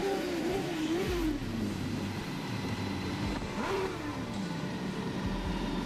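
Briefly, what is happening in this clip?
Motorcycle engines revving up and down in quick throttle blips.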